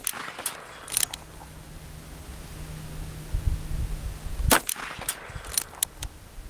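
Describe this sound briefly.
Ruger Single Six .22 LR revolver firing at long range.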